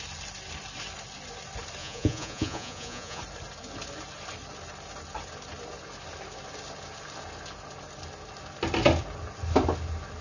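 Pot of turmeric water and soaked rice sizzling softly over the flame, a steady faint hiss. A few knocks come about eight and a half to nine and a half seconds in, and near the end a wooden spatula begins stirring the rice.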